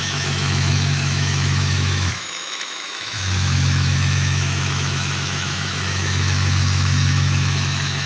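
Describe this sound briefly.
Handheld orbital sander running steadily with a low hum and a hiss, wet-sanding a scratch out of a vanity sink top.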